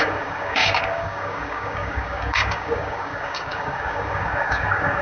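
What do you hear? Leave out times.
A metal spoon clinking against a ceramic plate.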